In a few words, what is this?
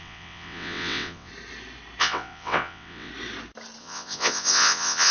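spatula on pot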